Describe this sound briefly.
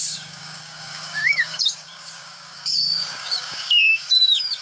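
Oriental magpie-robin (kacer) singing vigorously in the rapid chattering 'ngeriwik' style: fast, varied high chirps and whistled glides, mixed with a few harsher raspy notes and broken by short pauses.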